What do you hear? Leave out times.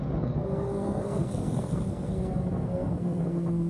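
Benelli 600i's inline-four engine running under way, its exhaust note holding and slowly climbing in pitch.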